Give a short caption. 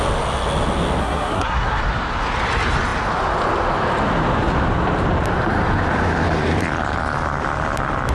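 A car driving, with a steady rumble of engine and road noise.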